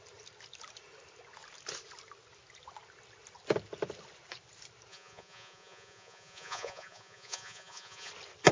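Kayak paddle strokes in calm lake water: irregular dips, splashes and drips. Two louder, sharper sounds stand out, one about three and a half seconds in and one near the end.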